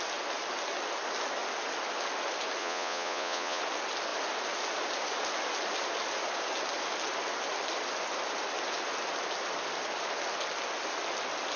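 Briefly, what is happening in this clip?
Heavy rain falling steadily: a dense, even hiss of countless drops, bright and high with little low rumble.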